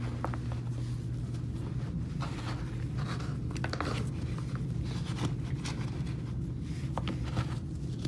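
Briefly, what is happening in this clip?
Dried cleaning paste crumbled by hand in a metal tray: soft, scattered crunches and brief rustles of powder sifting through fingers.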